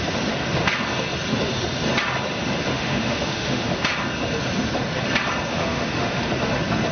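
A machine running steadily with a hissing, noisy undertone and a sharp knock about every one and a half seconds, the beats not quite evenly spaced.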